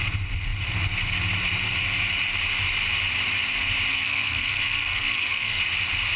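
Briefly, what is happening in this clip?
Honda Civic lapping a race track: a steady loud roar of wind and road noise, with the engine note faintly rising and falling beneath it through gear changes and throttle.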